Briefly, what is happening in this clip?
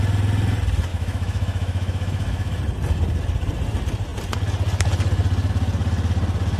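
Steady low rumble of a moving vehicle with wind on the microphone.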